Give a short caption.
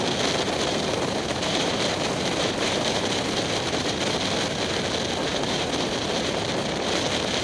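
Steady wind rush on a helmet-mounted camera with the 2007 Kawasaki Ninja 250's parallel-twin engine running at an even cruise.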